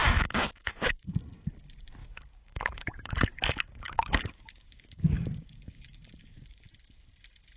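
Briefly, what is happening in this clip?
Water gurgling and sloshing against a camera filming underwater, in irregular loud bursts over a low steady hiss.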